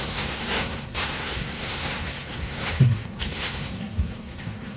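Clear plastic bag crinkling and rustling as hands peel it open and pull a slab of raw beef out, with a dull knock about three seconds in. The rustling dies down in the last second or so.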